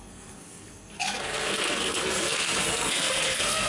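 Sliding fly-screen door being rolled along its track: a continuous rattling rumble that starts suddenly about a second in and gets a little louder about three seconds in.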